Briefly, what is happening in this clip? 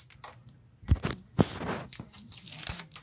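Clear protective tape being peeled off a computer monitor's plastic bezel: irregular crackling and ripping as the adhesive lets go.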